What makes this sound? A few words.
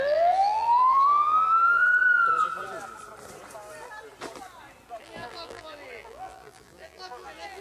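siren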